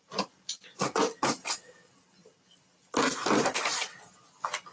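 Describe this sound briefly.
Small cardboard box being torn open by hand: short sharp crackles and rips of cardboard and tape.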